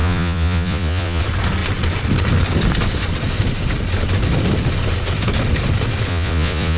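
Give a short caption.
Steady low rumble and hiss of a mountain bike riding through snow while towing a sled.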